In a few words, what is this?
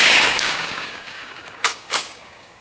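rifle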